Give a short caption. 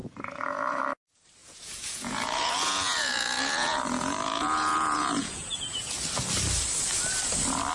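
Lions growling while attacking an African buffalo, mixed with the buffalo's bellowing distress calls.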